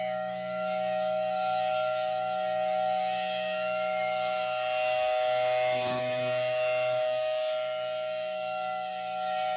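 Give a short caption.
1970s Federal Sign & Signal Thunderbolt 1000T civil defense siren sounding its steady alert tone during a full three-minute test: a loud, held note that does not rise or fall in pitch, swelling and fading slightly as the rotating horn sweeps round.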